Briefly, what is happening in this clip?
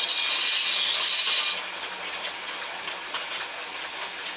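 A hand tool scraping over the surface of a clay pot, faint small scratches and ticks.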